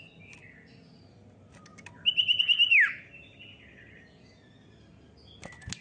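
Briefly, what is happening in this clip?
Common iora (cipoh) singing.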